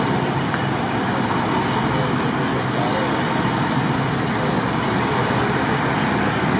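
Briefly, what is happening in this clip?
Steady outdoor engine and traffic noise.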